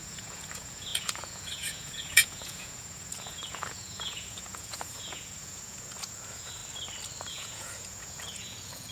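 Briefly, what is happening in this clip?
Wet lip smacks and chewing clicks from people eating by hand.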